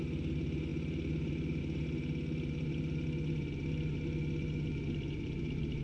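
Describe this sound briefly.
Honda Gorilla's small single-cylinder four-stroke engine idling while its carburetor's adjusting screw is turned with a screwdriver.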